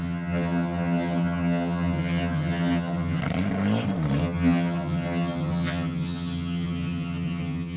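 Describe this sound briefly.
Mitsubishi Lancer Evo VI Group A rally car's turbocharged 2.0-litre four-cylinder running at a standstill, with two runs of quick, repeated throttle blips between steadier idling.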